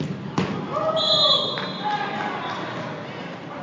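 A sharp thud of a ball strike on the hard indoor court, then about a second in a short blast on a referee's whistle, with players' shouting voices around it.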